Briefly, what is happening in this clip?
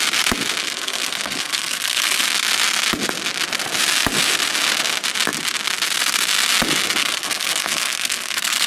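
Nico 'Time Rain' 13-shot 30 mm fireworks battery (cake) firing.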